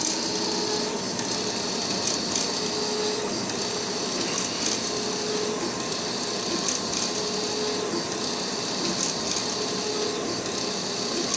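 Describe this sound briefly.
Wide-format inkjet printer printing.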